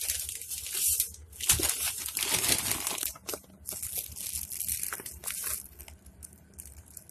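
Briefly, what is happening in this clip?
Hands working at a stainless steel kitchen sink: a series of irregular noisy bursts of rustling and splashing.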